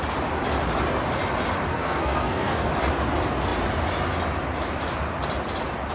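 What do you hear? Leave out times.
Electric locomotive horn sounding as the train passes.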